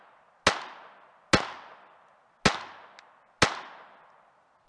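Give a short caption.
Glock 44 .22 LR pistol firing CCI Mini-Mag high-velocity rounds.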